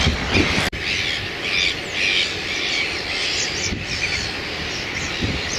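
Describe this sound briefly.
A colony of red-billed gulls calling, many short high cries overlapping continuously, with a few low rumbles underneath.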